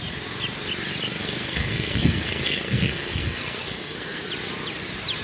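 Small birds chirping in many short, high notes over steady outdoor background noise, with two low thumps about two and three seconds in.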